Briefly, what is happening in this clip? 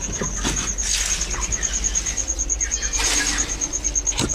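A cricket trilling steadily on one high, rapidly pulsing note, with scattered sharp knocks and a few brief rustles over it.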